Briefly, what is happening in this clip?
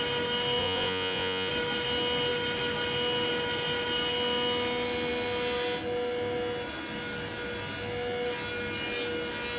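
Steady whine of CNC milling machinery running in a metalworking shop, several held tones over a hiss.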